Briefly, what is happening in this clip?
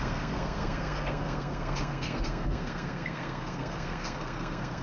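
Heavy diesel machinery running steadily.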